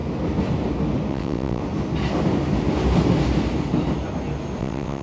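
Interior running noise of an Osaka Metro 22 series subway car at speed, a refurbished car with loud running sound: a steady rumble of wheels on rail, swelling into a louder rush about two to three seconds in. A faint high steady whine comes in near the end.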